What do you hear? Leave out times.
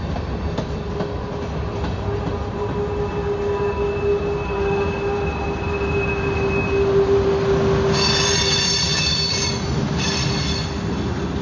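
Freight train cars rolling past close by, with a steady rumble of steel wheels on the rails.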